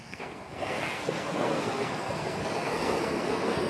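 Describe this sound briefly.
Ocean surf washing onto the shore, with wind buffeting the microphone.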